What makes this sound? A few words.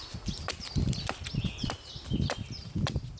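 axe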